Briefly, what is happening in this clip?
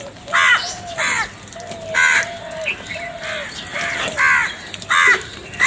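House crows cawing.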